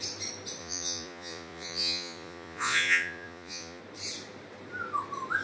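African grey parrot making scattered soft clicks and short squeaky chirps, then a brief whistled figure that dips and rises near the end.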